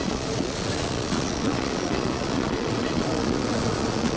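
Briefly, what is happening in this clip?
A Hanshin Railway electric train running through the station.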